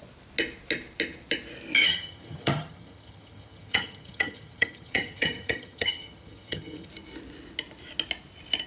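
Metal knife and fork clinking and scraping against a ceramic plate while cutting through a stack of pancakes: a string of sharp clicks and taps, the loudest a clatter about one and a half seconds in, followed by a duller knock.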